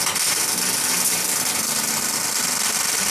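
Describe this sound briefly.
MIG welder arc crackling steadily as a seam is welded along a steel car body panel.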